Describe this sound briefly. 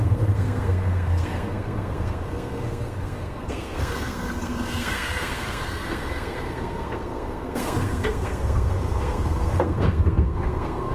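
Nishitetsu 5000 series electric train running on the line: steady rumble of the wheels on the rails and the motors.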